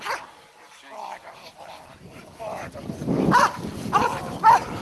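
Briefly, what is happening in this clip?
Dog barking in short, sharp barks: a scattered few, a brief lull.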